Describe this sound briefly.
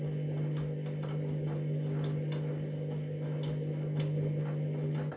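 Candy front-loading washing machine running its wash: a steady low motor hum with light, irregular clicks as the drum turns the load.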